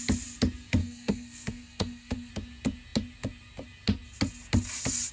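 Repeated hammer blows on a wooden block, driving a tire bead down over the wheel rim, about three strikes a second with a low hum underneath.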